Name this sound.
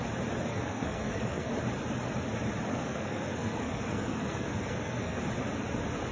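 stream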